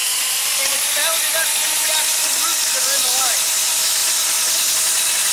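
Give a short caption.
Motorized drain-snake machine running steadily, a constant motor whine over a hiss, as its spinning cable works through a drain line and breaks up the paper products clogging it.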